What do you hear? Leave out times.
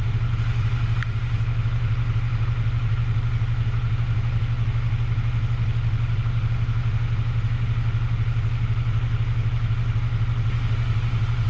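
Diesel engine idling steadily, a low even hum that does not change.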